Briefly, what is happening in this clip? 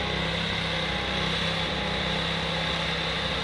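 Diesel engine of a 1999 Kenworth truck idling steadily while it drives the hydraulics of a truck-mounted Hiab knuckle-boom crane being operated.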